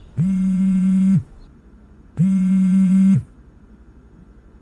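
Mobile phone buzzing on vibrate with an incoming call: two one-second buzzes a second apart, then it stops.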